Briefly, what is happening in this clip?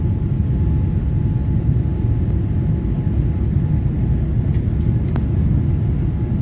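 Steady low rumble of an airliner's jet engines and airflow heard inside the passenger cabin during the climb after takeoff.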